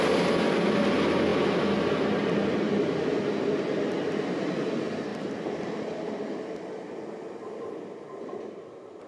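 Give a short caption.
Nine-coach Great Western Railway Intercity Express Train running close past the platform as it pulls out, with a steady whine that rises slowly in pitch as it gathers speed.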